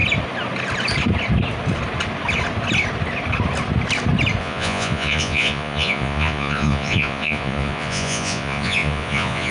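Pet budgerigars chattering: a busy run of short, high chirps and warbles throughout, with some soft low thumps underneath.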